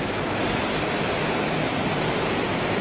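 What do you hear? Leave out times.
Steady rushing roar of an Airbus A321 airliner's jet engines as it touches down on a wet runway and rolls out, growing slightly louder through the roll-out.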